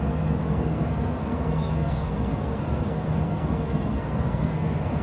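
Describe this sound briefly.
Ship's main engine running steadily at slow ahead: a low, even drone with a steady hum.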